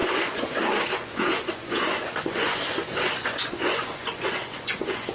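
Kettle-cooked potato chips being chewed: irregular crunches that thin out and grow fainter toward the end.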